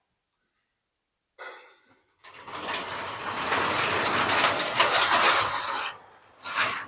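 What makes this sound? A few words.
garage door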